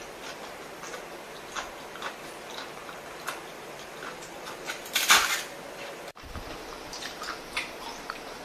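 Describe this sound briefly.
Close-up eating sounds of cooked prawns: small clicks and crackles of shell and wet sucking as meat is drawn out of legs and shell pieces.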